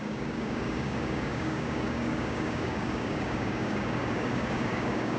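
Steady machine hum, a low drone of several held tones under an even hiss, unchanging throughout.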